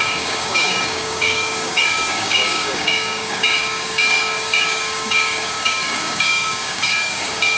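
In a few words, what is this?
steam locomotive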